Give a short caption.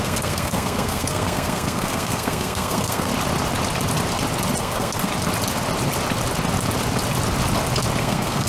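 Steady rain falling, with sharp ticks of individual drops striking close by, and low rumbles of thunder that swell a couple of times.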